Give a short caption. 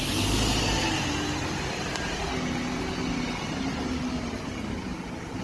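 Single-deck bus driving past at low speed, its engine note shifting in pitch as it pulls through the turn.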